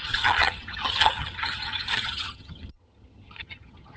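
Shallow water splashing and sloshing as fish thrash in a cast net being gathered by hand. It cuts off abruptly a little under three seconds in, followed by faint trickling and small splashes.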